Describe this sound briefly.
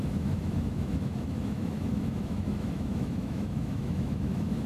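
A passenger boat's engine running steadily as a low drone, with the hiss of water and wind over it.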